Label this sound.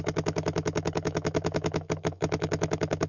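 paintball marker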